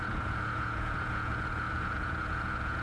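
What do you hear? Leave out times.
Twin-turbo Ford Modular DOHC V8 of a drag-racing Mustang idling with a rough low rumble.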